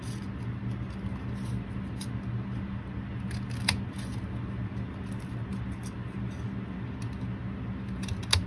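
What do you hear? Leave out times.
Small scissors snipping slits into a folded paper index card.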